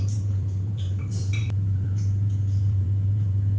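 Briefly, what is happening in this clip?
Cutlery clinking and scraping on plates and bowls as people eat at a table: scattered light clicks.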